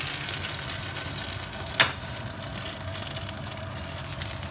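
Pot of water boiling hard around squid and lobster pieces, a steady bubbling hiss. One sharp knock about one and a half seconds in.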